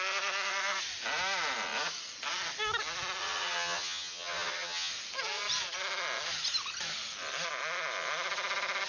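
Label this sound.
cat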